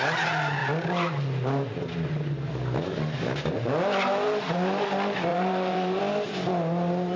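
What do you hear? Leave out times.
Rally car engines driven hard, a Ford Escort among them, revving up and dropping back again and again on the gear changes and into corners. Tyres squeal briefly a couple of times.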